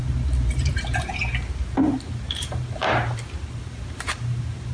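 Small clicks and rustles of cups and plastic packaging being handled at a dinner table, with two sharper knocks about two and three seconds in, over a low steady hum.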